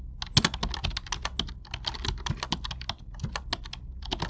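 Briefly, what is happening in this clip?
Computer keyboard typing.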